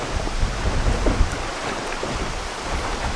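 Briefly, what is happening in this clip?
Wind buffeting the microphone, a low rumble over a steady rush of wind and water, with a few faint ticks.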